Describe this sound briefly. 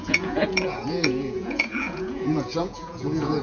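A metal teaspoon stirring and clinking against a ceramic coffee mug, a run of sharp, irregular clinks, with voices in the background.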